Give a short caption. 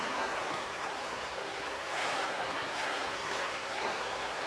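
Sea waves washing onto a beach.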